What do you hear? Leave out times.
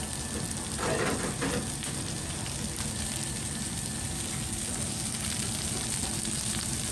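Meat and vegetables sizzling on a hot flat-top griddle, a steady hiss.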